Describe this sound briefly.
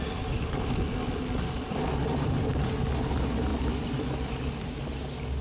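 Riding noise from a bicycle-mounted camera: a steady rush of wind and tyre rumble with city car traffic around it, broken by a few sharp knocks.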